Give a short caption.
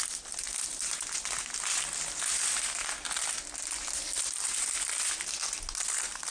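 Small zip-top plastic bags of diamond-painting drills crinkling as hands pick them up and sort them, in irregular rustles.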